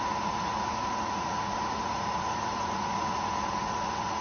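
Nespresso Vertuo coffee machine running its centrifusion brew cycle: a steady whirring hum with a steady high tone, the capsule spinning as coffee is dispensed.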